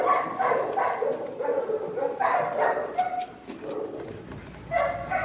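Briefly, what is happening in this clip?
Dogs barking in a shelter kennel, mixed with a person's voice talking.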